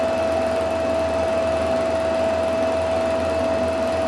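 Film projector running, playing back an old reel: a steady mechanical whirr of its motor and fan with a constant humming tone.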